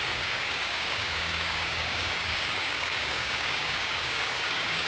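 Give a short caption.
Steady rain falling, a dense even hiss that grows gradually heavier, with a low rumble coming and going underneath.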